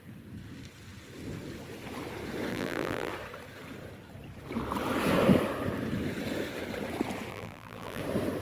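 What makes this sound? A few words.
sea waves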